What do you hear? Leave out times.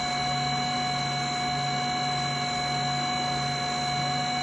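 HumminGuru ultrasonic vinyl record cleaner running its drying cycle, with the record slowly turning: a steady whine made of several high tones over a low hum that pulses evenly.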